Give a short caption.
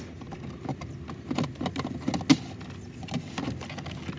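Irregular plastic clicks, taps and light rattles as the truck's center console trim, screws and wiring are handled by hand.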